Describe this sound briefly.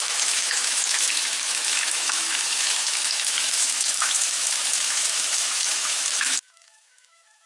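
Banana fritters frying in hot oil in a nonstick pan.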